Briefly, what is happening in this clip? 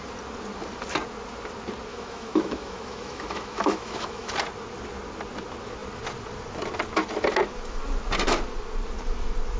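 Honeybees buzzing steadily around an open Langstroth hive, with wooden frames and hive boxes knocking as frames are lifted and moved between boxes.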